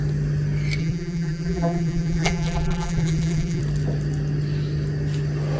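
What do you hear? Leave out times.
A few sharp, light clicks of a metal spoon against a glass baking dish and a plate as a slice of syrup-soaked semolina cake is lifted out and served.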